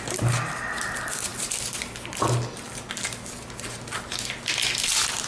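A Topps baseball card pack's wrapper being torn open and crinkled by hand, with the cards rustling. The crackling comes in irregular bursts and is loudest about four and a half seconds in.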